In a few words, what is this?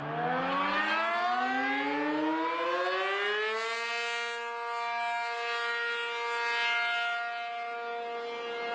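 warning siren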